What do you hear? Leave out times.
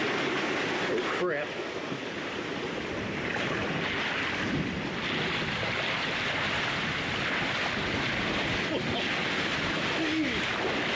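Water rushing down a fibreglass body water slide, heard from the rider sitting in the flow.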